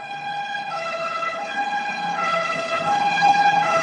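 Two-tone emergency vehicle siren alternating between a high and a low pitch roughly every three-quarters of a second, cutting in suddenly and growing louder.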